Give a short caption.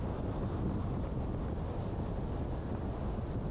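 A car driving steadily: road and wind noise, an even low rumble with no sudden events.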